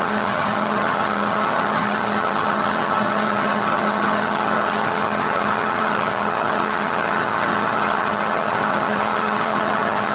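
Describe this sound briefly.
Countertop blender motor running steadily, blending a thin liquid of water, lemon juice, garlic and fresh mint leaves.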